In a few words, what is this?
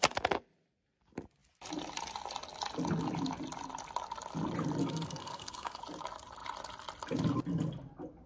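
water dispenser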